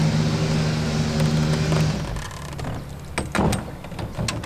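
A boat's engine running with a low steady hum that fades out after about two seconds, then a single loud knock about three and a half seconds in, followed by a few light clicks.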